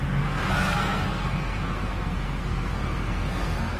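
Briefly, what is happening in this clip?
Diesel truck engine running with a steady low rumble, heard from inside the cab while driving slowly, with passing traffic swelling by several times.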